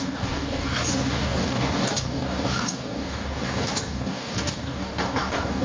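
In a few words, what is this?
drill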